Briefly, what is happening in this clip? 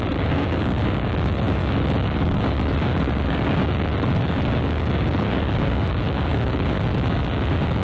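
Offshore racing powerboat running at speed, heard from on board: a loud, steady engine drone with rushing wind and water noise.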